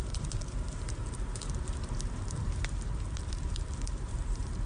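Campfire crackling: irregular sharp pops and snaps over a steady low rumble.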